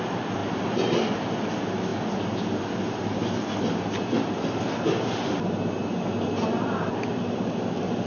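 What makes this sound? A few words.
kitchen noise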